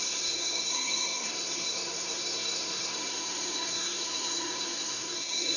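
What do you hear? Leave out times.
Vacuum cleaner running steadily, a constant whine over the rush of air.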